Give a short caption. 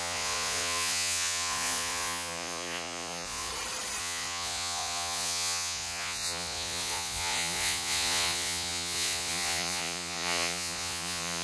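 High-pressure water jet from a pressure-washer wand hissing steadily as it sprays a tractor's metal bodywork and tyres, swelling and fading in loudness as the jet moves.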